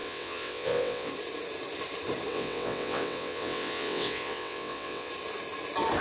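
Onion-tomato masala with a little added water sizzling faintly and steadily in an aluminium pressure cooker, with a few small ticks. About five and a half seconds in, a metal ladle starts stirring and scraping against the pot, louder.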